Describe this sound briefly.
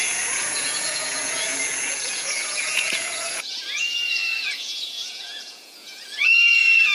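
Bald eagle calling.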